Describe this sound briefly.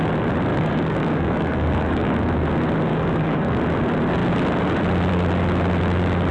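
Electric motor and propeller of a GWS Slow Stick model plane running steadily in flight, heard from on board as a loud hum under a heavy hiss, its pitch shifting slightly up and down a few times with the throttle.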